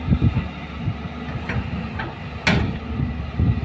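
A JCB excavator's diesel engine and idling dump trucks running with an irregular low rumble and thumping, while the excavator loads soil into a dump truck. A single sharp clank comes about two-thirds of the way through.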